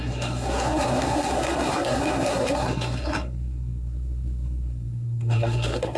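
Pfaff sewing machine stitching a seam at a steady speed for about three seconds, then stopping. Near the end it runs again briefly as it backstitches at the end of the seam. A steady low hum lies under it throughout.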